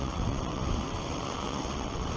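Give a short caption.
Rio Grande whitewater rapid at about 2,000 cfs rushing and churning around a raft's bow: a steady, loud rush of water.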